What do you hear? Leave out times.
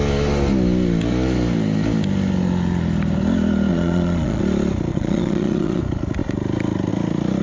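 Off-road motorcycle engine running under load, its revs rising and falling as the throttle is opened and closed.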